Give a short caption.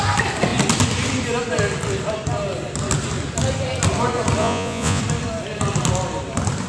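Basketballs bouncing on a hardwood gym floor, irregular dribble thuds from several balls, with people talking in the background.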